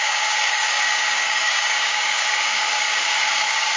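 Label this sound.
lathe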